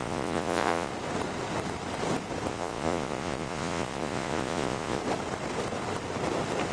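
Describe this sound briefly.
Wind rushing over the microphone of a camera on a motorcycle riding at road speed, a steady rush with a few brief gusts.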